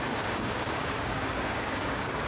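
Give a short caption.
Food sizzling in hot oil.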